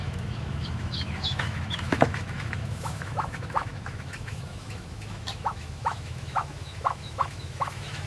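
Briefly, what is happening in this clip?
Straw nesting material rustling as a hand works through a nest under a broody hen.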